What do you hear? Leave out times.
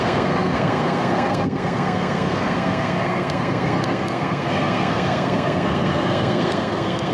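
Boeing 747-400's four jet engines running at taxi power: a steady rumble and hiss with a high whine that slowly rises and falls in pitch.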